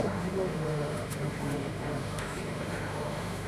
The Street, South Stoke, UK - The sweetest little coffee-making van
This is the sound of the loveliest little coffee van with generator, parked up on The Street serving delicious fresh ground coffees to the weary listeners who had been up recording sounds since 8am.